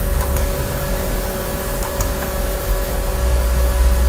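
A few faint computer mouse clicks over a steady low electrical hum and room tone.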